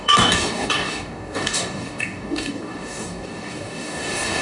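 Close-up eating sounds: a sharp click about a third of a second in, then scattered faint wet smacks and clicks of chewing roast duck meat.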